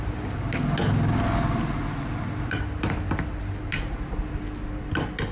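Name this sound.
spoon and bowl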